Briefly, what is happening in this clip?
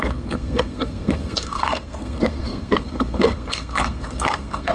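A person chewing a mouthful of boneless duck feet close to the microphone, with wet mouth sounds and many short, irregular clicks.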